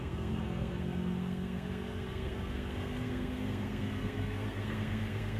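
Subaru Forester 2.5 XT's turbocharged EJ255 flat-four at full throttle under load on a chassis dynamometer, pitch climbing steadily as the revs rise toward the redline. Boost is about 0.75 bar, and the exhaust runs without its rear silencer.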